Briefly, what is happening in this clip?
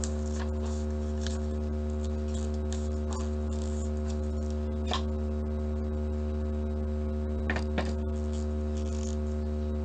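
Soft clicks, taps and rustles of paper and a bamboo skewer being handled on a wooden table, over a steady low hum.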